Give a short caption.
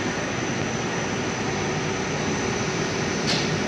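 Roll-to-roll flexographic printing machine running steadily: a constant mechanical noise with a high, steady whine and a low hum.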